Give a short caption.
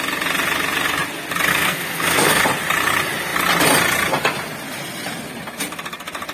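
Tractor diesel engine running steadily under load as it drives the hydraulic ram that tips a trailer bed full of soil.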